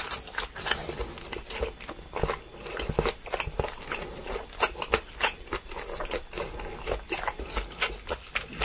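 Close-miked eating: a person biting and chewing food, a steady run of irregular mouth clicks and smacks.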